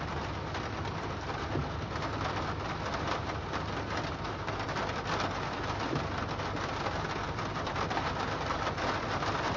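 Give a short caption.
Hard rain beating steadily on a car's windshield and roof, heard from inside the car.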